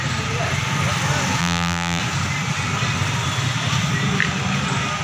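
Street noise: a steady low motor-vehicle rumble with people's voices in the background.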